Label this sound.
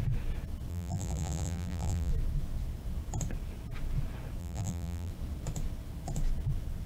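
computer mouse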